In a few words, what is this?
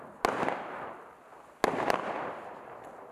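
firework cake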